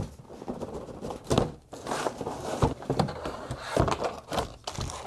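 Cardboard box being opened and handled: the lid coming off, cardboard scraping and rustling, with several dull knocks against the table.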